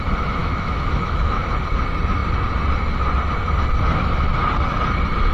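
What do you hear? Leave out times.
2001 Honda CBR600 F4i's inline-four engine at a steady cruise, with a low wind rush on the microphone over an even engine drone that neither rises nor falls.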